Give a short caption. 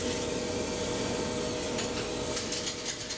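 Industrial crosscut paper shredder tearing paper between its steel cutter shafts: a dense, continuous crackling and rattling.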